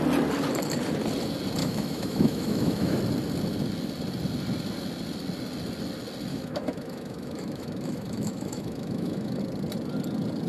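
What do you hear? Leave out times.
City street traffic heard from a moving bicycle: cars and engines passing over a steady rolling rumble, with a few sharp knocks.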